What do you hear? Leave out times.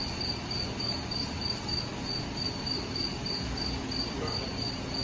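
Crickets chirping in a steady, evenly pulsed high trill, with a low steady hum underneath.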